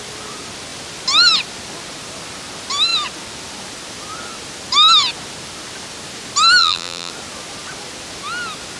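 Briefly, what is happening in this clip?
Northern lapwing calling its 'pee-wit' cry over and over.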